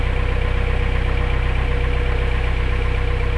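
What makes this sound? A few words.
boat engine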